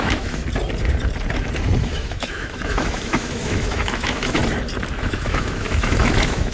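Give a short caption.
Mountain bike riding fast down a dirt and rock forest trail: wind buffeting the microphone, tyres rolling over dirt and leaves, and frequent rattling knocks from the bike over rocks and roots.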